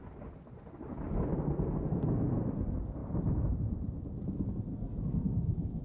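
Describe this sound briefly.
Thunderstorm.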